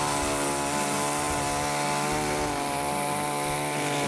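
Small orange chainsaw running at a steady speed, an even, unchanging drone.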